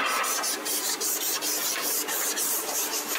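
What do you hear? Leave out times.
Marker tip scratching and squeaking across a smooth panel while writing a graffiti tag. The sound is faint.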